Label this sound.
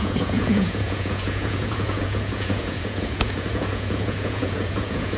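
ambience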